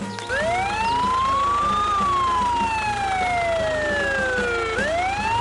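Emergency vehicle siren wailing: its pitch rises quickly, falls slowly over about three seconds, and begins to rise again about four and a half seconds in, over a steady low rumble.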